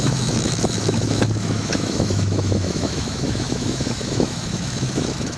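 Twin Mercury outboard motors running at trolling speed, a steady hum whose pitch drops about half a second in, over the rush of wind and water.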